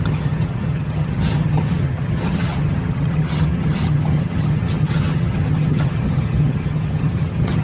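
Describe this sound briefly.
Wooden hongdukkae roller wound with indigo-dyed cloth being rolled back and forth by hand on a cloth-covered floor to smooth the cloth: soft rubbing and faint light knocks over a steady low hum.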